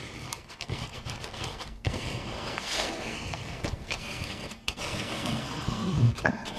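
A scraper pushed hard over baking paper laid on a diamond-painting canvas: scraping and crinkling of paper in repeated strokes, with a few short breaks, pressing the creases out of the canvas.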